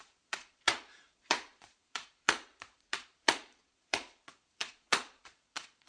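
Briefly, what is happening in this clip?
Hambone body percussion.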